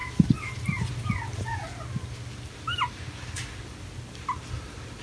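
Chihuahua puppies whimpering faintly: a quick string of short, high, falling squeaks in the first two seconds, then a couple more.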